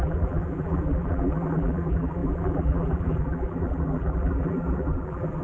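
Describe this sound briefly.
KTM motorcycle engine running steadily at cruising speed, with wind rushing over the microphone.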